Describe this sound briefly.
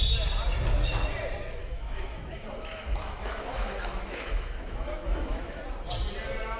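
Basketball game in a gym: a ball being dribbled on the hardwood court and players' and spectators' voices echoing around the hall.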